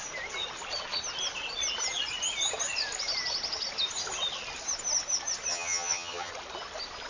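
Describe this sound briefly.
A chorus of small birds chirping and trilling, many short high calls overlapping throughout.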